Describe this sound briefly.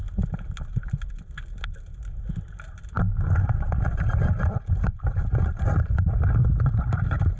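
Underwater sound through an action camera's housing.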